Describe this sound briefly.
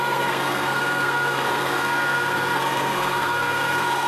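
Heavy machinery running steadily: a constant high whine made of two tones over a low hum, with no change in speed or load.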